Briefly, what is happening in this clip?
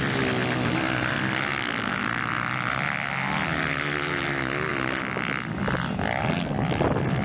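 Motocross dirt bikes racing on a dirt track, their engines revving up and down with the throttle, pitch rising and falling.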